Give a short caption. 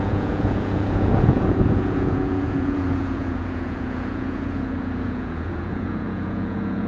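Bass boat's outboard motor running at speed, with wind and water rushing past.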